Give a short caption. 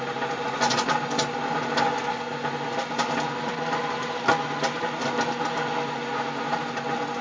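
Motor-driven bead roller running with a 3-inch steel exhaust tube turning between its dies: a steady mechanical whine with light metal rubbing.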